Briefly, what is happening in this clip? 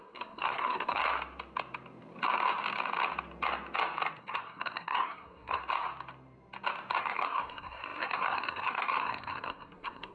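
A plastic 3x3 Rubik's Cube turned rapidly by hand during a timed solve.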